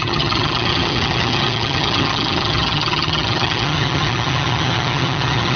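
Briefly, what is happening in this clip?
Eicher 551 tractor's diesel engine running hard under load as the tractor strains to drive out of deep mud, its engine speed shifting a few times.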